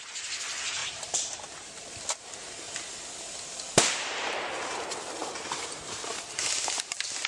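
Airsoft gunfire: scattered single pops, a sharp crack about three and a half seconds in, and a rapid burst of automatic-fire pops near the end.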